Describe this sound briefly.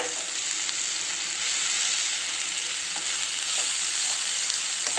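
Chopped okra sizzling in oil in a pan, stirred with a slotted metal spatula. Scattered clicks and taps come as the spatula scrapes against the pan.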